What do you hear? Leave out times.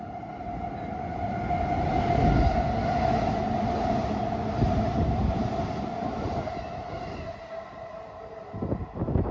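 E259 series Narita Express electric train passing through the station at speed without stopping.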